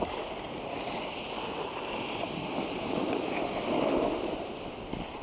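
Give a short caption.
Snow hissing and scraping under a snowboard gliding down a packed groomed run, with wind rushing over the action camera's microphone.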